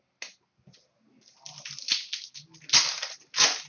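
Trading-card pack wrapper crinkling and tearing: a string of short, sharp crackles that thicken about halfway through, with the loudest rips near the end.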